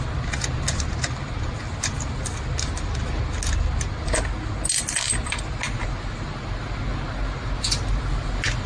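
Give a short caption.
Small metallic clicks and clinks of a wheel wrench on the wheel nut and hub of a toy RC car as the wheel is taken off.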